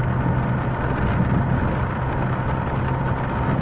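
BMW motorcycle cruising at freeway speed: a steady rush of wind and road noise over a low, even engine hum that holds one pitch throughout.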